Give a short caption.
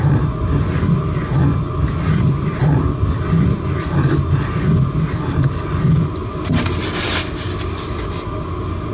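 1095 carbon-steel pocketknife blade stroked back and forth on a Shapton Glass whetstone in the polishing stage.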